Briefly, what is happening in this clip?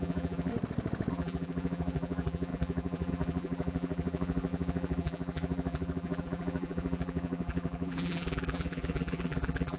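Mud mower's small lawn mower engine running close to the microphone, a fast, even pulsing of firing strokes.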